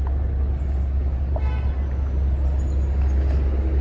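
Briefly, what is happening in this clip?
Street traffic on the road alongside.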